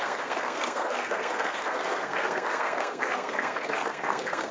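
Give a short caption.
Wedding guests applauding.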